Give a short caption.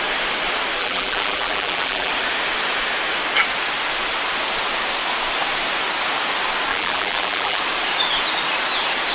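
Steady rushing roar of a large waterfall.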